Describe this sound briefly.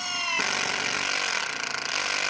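Cordless impact driver driving a lag screw through a roof flashing mount into a rafter.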